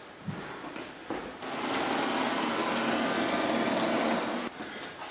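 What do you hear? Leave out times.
Robot vacuum cleaner running on a hardwood floor.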